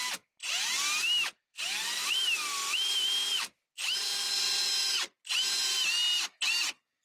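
Power drill boring a hole up into a van's diesel fuel tank for a diesel heater's fuel pickup. The trigger is pulsed in about six short bursts, and the motor's whine rises at the start of several of them as it spins up.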